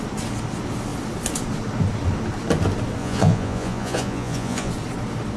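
Basketball trading cards being handled and flipped through, with scattered light clicks and one sharper tap about three and a half seconds in, over a low steady hum.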